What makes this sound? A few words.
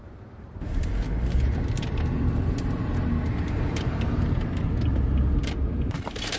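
paper bag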